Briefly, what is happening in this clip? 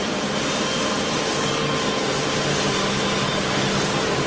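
Tractor engines and a tractor-driven corn silage harvester running steadily while chopping corn: a dense, even mechanical drone with a constant hum and whine.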